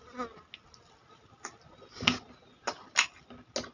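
A person chewing a mouthful of rice and chicken: a string of about six short, wet mouth clicks and smacks spread out over a few seconds, the loudest a little past halfway.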